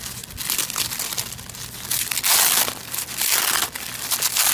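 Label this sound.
tissue paper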